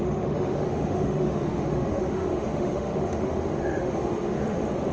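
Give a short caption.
Crane's diesel engine running at a steady drone with a constant hum while it carries a wind turbine nacelle on the hook.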